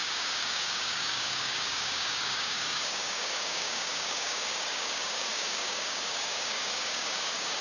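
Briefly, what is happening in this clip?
Fountain water splashing and rushing in a steady hiss: water bells pouring from nozzles, jets falling into a pool, and a sheet of water falling onto a surface.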